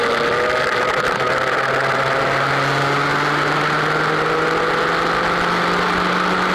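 Vintage West Bend two-stroke kart engine running hard, heard from on board, its pitch climbing slowly and steadily as the kart accelerates out of a bend down the straight.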